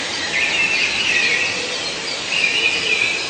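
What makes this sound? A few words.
birds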